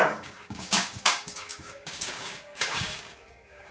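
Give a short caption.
White Boxer puppy barking in a run of short, sharp barks.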